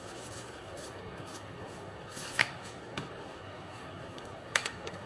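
A few light clicks and taps over a quiet room background, the sharpest about halfway through, from a jar of chili flakes being handled and shaken over a small bowl of butter and garlic.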